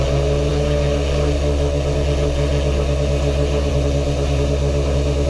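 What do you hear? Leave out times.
Steady, unbroken drone of the CGT-50 VTOL UAV's motors and propellers in flight, heard from a camera mounted on the airframe.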